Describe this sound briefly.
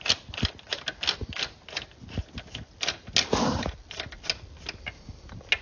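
Half-inch-drive ratchet with a 10 mm Allen socket clicking in irregular runs as a new 12.9 head bolt is run down into the cylinder head. Scattered metal clinks from the tool and bolt come through.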